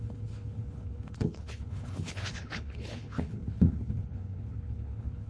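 Handling noise on a handheld phone's microphone: rustling and knocking as a hand and a sweatshirt brush over the phone, with one sharp bump about three and a half seconds in, over a steady low hum.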